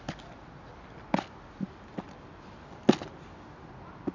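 Sharp plastic clicks and knocks from a snap-lid plastic food container being handled and opened, about seven in all, the loudest about three seconds in.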